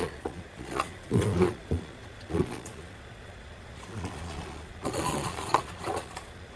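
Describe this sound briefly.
Irregular handling sounds: light knocks, clatters and rustles.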